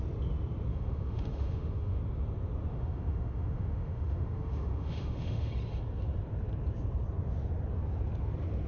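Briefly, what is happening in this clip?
Steady low roar of water rushing through a dam's spillway tailwater, even in level throughout.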